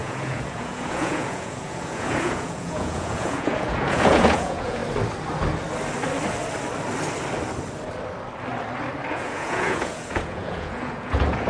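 Mountain bike riding noise: tyres rolling over a packed dirt trail and air rushing over the camera microphone, with a louder rush about four and a half seconds in and a few knocks and rattles near the end.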